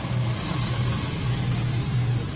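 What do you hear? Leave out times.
A motor engine running steadily.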